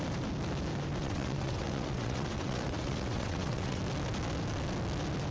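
Rapid fireworks barrage, the bursts following so closely that they merge into one continuous, very loud rumble with no separate bangs.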